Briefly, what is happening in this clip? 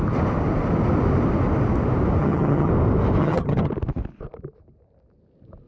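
Loud rushing of surf and wind buffeting the microphone.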